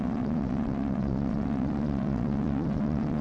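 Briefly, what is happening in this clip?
Ducati Panigale V4's V4 engine running steadily under way.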